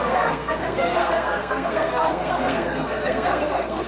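Indistinct chatter of many people talking at once, overlapping voices with no single speaker standing out.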